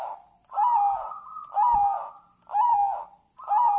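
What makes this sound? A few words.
dove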